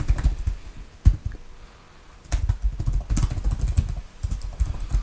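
Typing on a computer keyboard: quick runs of keystrokes, with a pause of about a second near the middle before typing resumes.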